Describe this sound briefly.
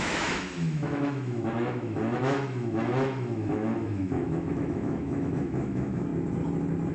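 Turbocharged Mazda engine in a Nissan Champ 1400 bakkie idling.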